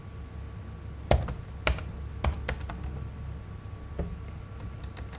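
Computer keyboard keys being struck to type a password: about ten separate keystrokes at an uneven pace, the first two loudest and the last few faint.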